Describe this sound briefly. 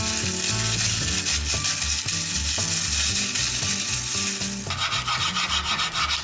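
Plastic film crinkling and rubbing as it is pressed tightly around a seaweed-wrapped rice sandwich.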